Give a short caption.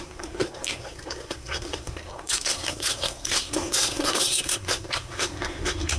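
Close-miked chewing and crunching of mouthfuls of rice with fried potato sticks eaten by hand, a run of short crackly clicks with a few louder bursts, mixed with wet squishes of fingers gathering food on the plate.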